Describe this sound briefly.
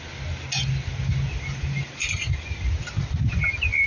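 Small birds chirping in short, high notes, over a low rumble and a few sharp clicks.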